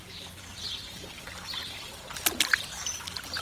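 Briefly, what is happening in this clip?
Water trickling and splashing in many small, irregular drips and splashes as a kayak paddle dips and lifts, over a low steady hum.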